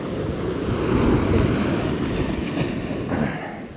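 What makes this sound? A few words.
wind and surf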